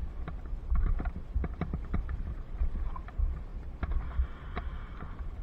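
Bicycle rolling over a bumpy dirt path, with irregular clicks and rattles from the bike and helmet-mounted camera over a low rumble of wind on the microphone.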